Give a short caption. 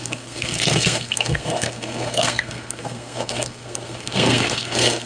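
Wet foam sponges being squeezed and rinsed by hand in a basin of soapy water.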